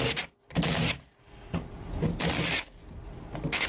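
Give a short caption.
Cordless drill driving screws through a metal faceplate ring into a pine log, in four short bursts.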